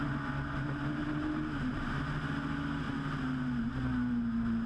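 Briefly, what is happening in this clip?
Turbocharged Suzuki Hayabusa four-cylinder motorcycle engine of a Westfield Megabusa sports car at racing speed, heard onboard. The engine note stays high, its pitch sagging and climbing with the throttle through the corners.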